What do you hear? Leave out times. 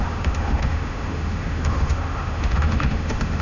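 Computer keyboard being typed on: an irregular run of key clicks as a phrase is entered, over a low steady hum.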